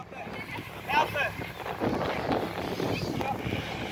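Touch football players calling out at a distance, one brief shout about a second in, over a rushing noise on the microphone that grows louder about halfway through.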